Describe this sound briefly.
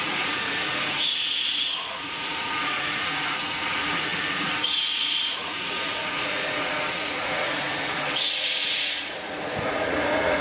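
KOCH Windoor 510 CNC woodworking machining center running as it machines a wooden profile: a steady loud rush of the cutter and dust extraction.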